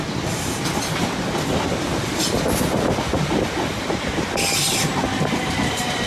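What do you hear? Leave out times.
South Western Railway electric multiple units, a Class 450 departing and a Class 455 arriving, running through the station with a continuous rumble and wheels clicking over rail joints.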